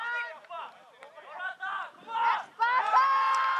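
Footballers and onlookers shouting as a goal goes in. The voices start as short calls and rise about three seconds in into long, held cheering yells.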